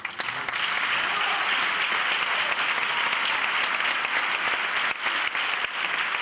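Audience applauding: a few scattered claps that swell within about a second into loud, steady applause.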